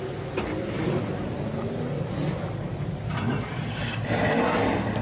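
Car engine idling steadily, with a few faint clicks and a louder rush of noise near the end.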